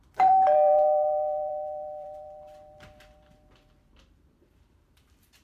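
Doorbell chime rung once by its push button: a two-note ding-dong, a higher note then a lower one, both ringing on and fading away over about three seconds.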